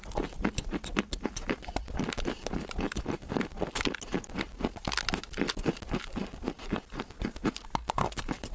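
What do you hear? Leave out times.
Close-miked chewing of a mouthful of dry clay.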